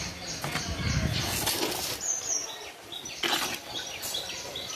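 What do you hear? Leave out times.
Handling noises: paper rustling and brushing.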